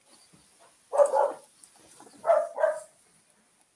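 Three short vocal calls: one about a second in, then two in quick succession about two and a half seconds in.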